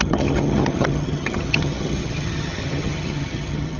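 Ozito drill running steadily, its chuck spinning the shaft of a scrap DC motor that is being driven as a generator, with a few sharp clicks in the first second. The chuck is not tight on the motor shaft.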